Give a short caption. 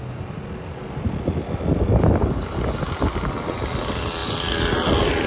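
Wind buffeting the microphone with an uneven low rumble.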